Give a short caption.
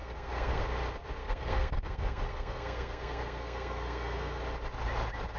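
Heavy tow truck's diesel engine running steadily at the standstill while the crane boom is worked from the operator's seat.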